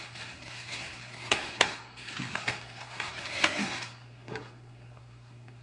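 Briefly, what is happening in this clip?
Plastic packaging crinkling and crackling as bubble wrap and a plastic bag are handled and opened, with paper rustling.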